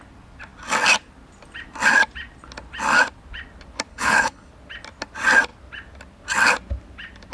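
The spine of a stainless steel steak knife drawn again and again through a small handheld pull-through knife sharpener: a rasping scrape of metal on each stroke, about one stroke a second, eight strokes. The sharpener is grinding metal off the square back of the blade to form a new edge.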